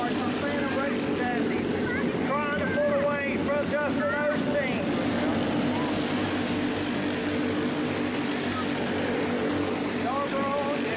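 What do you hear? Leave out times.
Several box-stock racing kart engines running in a race, their pitches rising and falling over one another as the karts accelerate and back off around the track.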